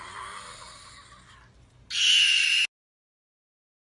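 A high, strained squeal, then a much louder, piercing shriek about two seconds in that cuts off abruptly.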